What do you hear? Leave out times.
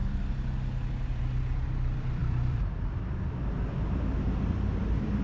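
Steady low rumble of road traffic, with a low engine hum in it.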